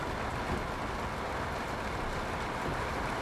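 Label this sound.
rain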